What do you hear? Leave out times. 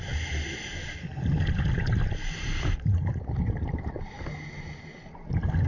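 Scuba diver breathing through a regulator underwater, heard through the camera housing.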